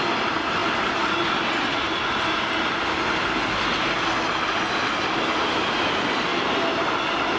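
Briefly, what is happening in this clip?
Train running past close by.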